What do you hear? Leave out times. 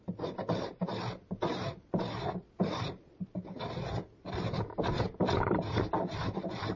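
Steel card scraper pulled in quick repeated strokes across a glued-up softwood panel, scraping off dried glue squeeze-out.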